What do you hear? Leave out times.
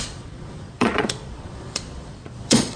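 A baby banging on the hard plastic tray of an activity-center seat: a run of about ten irregular sharp knocks, some in quick pairs, several with a short ring after.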